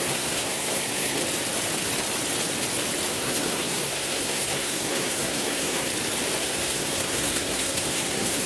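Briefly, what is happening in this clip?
Rushing water running steadily, an even hiss with no letup and no birdsong over it.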